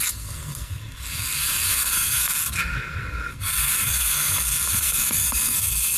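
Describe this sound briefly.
Breath blown into the valve of an inflatable camping pillow: a short blow.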